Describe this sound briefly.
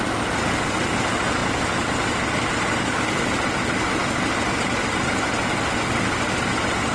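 Pickup truck engine idling steadily after sitting unused for a long while.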